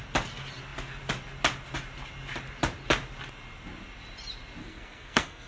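Boxing gloves striking leather focus mitts: sharp slaps in quick combinations of two and three through the first half, a pause, then one more strike near the end. A steady low hum runs underneath for the first half.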